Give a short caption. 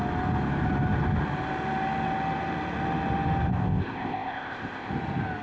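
Kubota tractor's diesel engine working under load as it drags a loaded rice trailer through soft mud, with a steady high whine over the rough engine noise.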